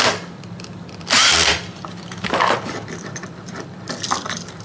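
Cordless drill/driver driving the terminal screws on a duplex outlet in two short bursts, about a second apart, tightening the hot wires under the brass screws; a few faint clicks follow.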